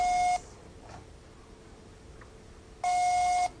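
Telephone call-progress tone from a smartphone on speaker: two identical steady beeps, each just over half a second long, about three seconds apart.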